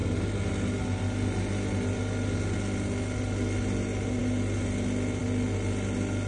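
Small bench lathe (a diamond-cutting lathe) running steadily with a constant motor hum. In the second half a rudraksha bead is held on the tiny cutting tool spinning in the chuck, reaming its hole wider.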